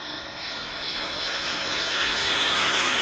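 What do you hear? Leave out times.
Jet aircraft flying over.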